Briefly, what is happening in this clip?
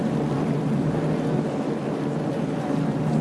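Engine of a small passenger ferry boat running steadily while under way, a low even drone.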